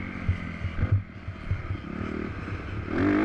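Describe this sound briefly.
Honda CRF250R's single-cylinder four-stroke engine heard from the rider's helmet while lapping a motocross track, revving up and falling back again and again through the gears and corners. A few sharp knocks come through as the bike hits bumps and jumps.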